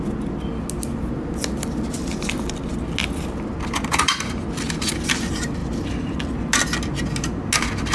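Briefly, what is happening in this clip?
Unboxing handling: irregular sharp clicks and taps from a plastic earbud charging case and its cardboard box.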